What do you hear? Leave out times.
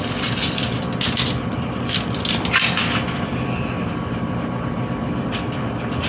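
Light clicks and taps of hands handling bacon-wrapped scallops and pushing them onto skewers.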